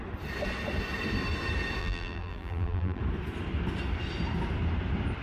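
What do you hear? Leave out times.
Slow-moving CSX freight train rolling past: a steady low rumble of wheels on rail, with a high wheel squeal from the flanges rubbing against the rail on the curve.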